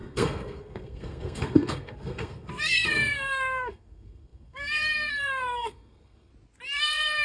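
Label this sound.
kitten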